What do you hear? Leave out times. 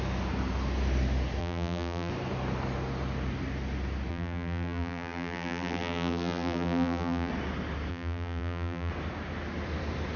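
Road traffic.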